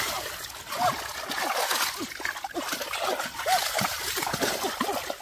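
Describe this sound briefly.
Water splashing and sloshing.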